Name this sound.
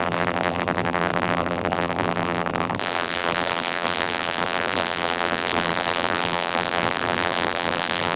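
wind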